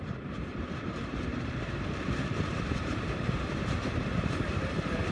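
Imasu centrifugal bathroom exhaust fan running after being switched on, its rushing air noise building over the first couple of seconds as it comes up to speed, then steady. A short knock near the end.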